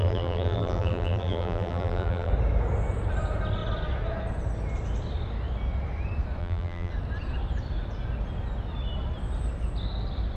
the sound of freight trains is audible day and night. in spring and summer time, people hang out here for fun and recreation.
(SD702, Audio Technica BP4025)